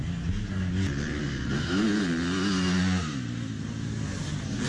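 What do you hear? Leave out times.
Two-stroke dirt bike engines running.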